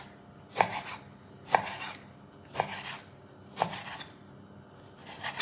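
Chef's knife chopping raw chicken breast into chunks on a wooden chopping board, the blade knocking on the board about once a second.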